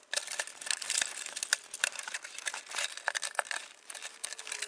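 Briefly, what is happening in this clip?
Craft knife cutting along the glue joints of an RC plane's balsa-and-plywood fuselage frame while the parts are pried apart: a run of small irregular crackles, snaps and scrapes of wood and glue giving way.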